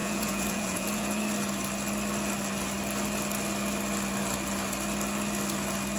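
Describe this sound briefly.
Countertop blender motor running continuously at speed, blending mixed fruit and juice into a smoothie: a steady motor whine over the churn of the liquid.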